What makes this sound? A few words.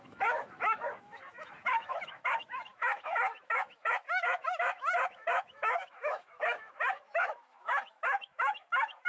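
dog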